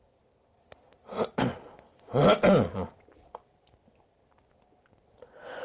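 A man's vocal sounds that are not speech: short throaty bursts about a second in and again around two and a half seconds in, then a long breath out near the end.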